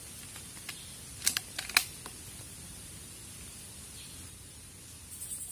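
A quick run of sharp clicks and taps about one to one and a half seconds in, the last one the loudest, with a lone click just before, over a steady high hiss.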